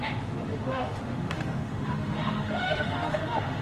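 Distant voices calling out across a football pitch, players and spectators shouting, over a low steady hum.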